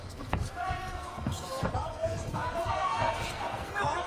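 Dull thuds of punches and kicks landing in a kickboxing bout, with voices shouting in the background.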